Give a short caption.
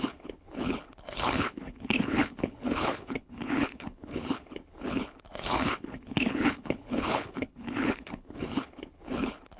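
Chuck E. Cheese's Ticket Muncher ticket-redemption machine munching.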